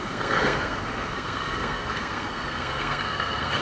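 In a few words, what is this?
motorcycle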